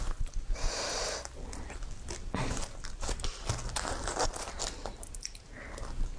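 Crusty fried bread rolls torn apart by hand, the crisp crust crackling and snapping in a run of sharp crunches, with softer tearing of the bread inside.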